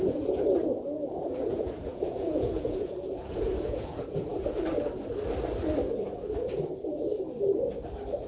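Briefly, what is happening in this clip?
Alföldi-Körösi tumbler pigeons cooing, many voices overlapping into a continuous chorus.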